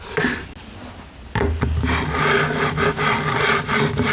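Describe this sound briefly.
Apple Magic Mouse 2 being slid back and forth on a hard desk surface: its bottom scrapes and rubs, with sharp ticks as it is pushed in quick strokes. Later it is swapped for the mouse fitted with a Solumics case and glide nubs, which scrapes about as loud, with a slightly changed, fuller timbre.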